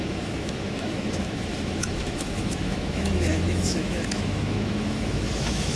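Steady low drone of a tour coach's engine and road noise heard from inside the cabin, with a single sharp click about two seconds in.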